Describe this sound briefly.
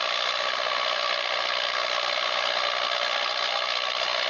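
Farmtrac 6055 tractor pulling a heavily loaded trolley: a dense, continuous mechanical rattle and clatter over the engine under load.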